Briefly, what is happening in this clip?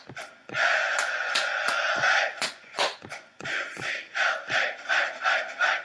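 Hands clapping, about a dozen claps at uneven spacing, with a hissing, breathy noise between many of them.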